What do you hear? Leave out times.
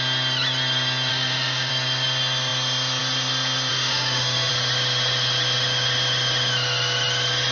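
Firewood processor running: a steady engine and hydraulic drone with a high whine from the chainsaw bar, which dips briefly as it cuts.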